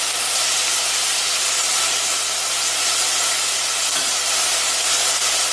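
Chopped onion frying in oil in a stainless steel pot: a steady sizzle, with one short tick about five and a half seconds in.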